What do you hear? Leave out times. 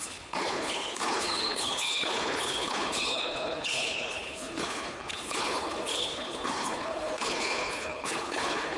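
Tennis rally on an indoor hard court: sharp racket strikes and ball bounces, echoing in a large hall, with short high squeaks of shoes on the court surface.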